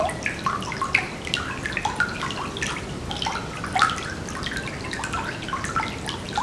Lithuania, country, under the bridge
as waters flow under the little bridge...